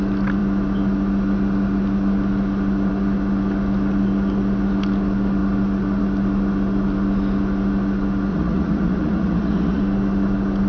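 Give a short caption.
A steady, low mechanical hum that does not change.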